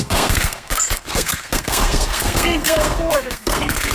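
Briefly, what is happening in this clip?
Heavy battle gunfire.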